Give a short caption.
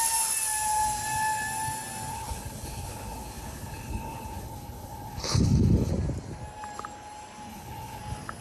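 Twin 30 mm electric ducted fans of an RC model plane whining at a steady high pitch in flight.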